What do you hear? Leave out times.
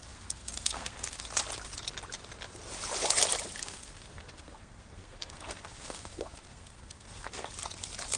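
Shallow water sloshing and splashing in three bursts.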